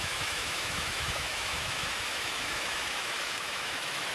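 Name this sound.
fountain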